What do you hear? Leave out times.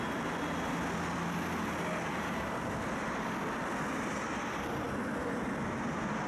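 Steady city road traffic with a low hum, heard from aboard a stationary tram.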